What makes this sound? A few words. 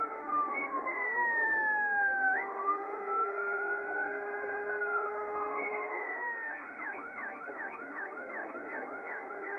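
siren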